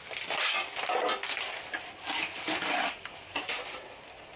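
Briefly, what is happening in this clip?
Steel plastering trowel scraping and clinking in irregular strokes as fibered cement stucco is scooped up and pressed onto metal lath.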